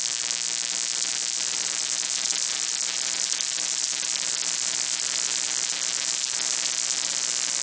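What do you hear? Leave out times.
A steady electrical buzzing hum with a loud hiss on top, unchanging throughout.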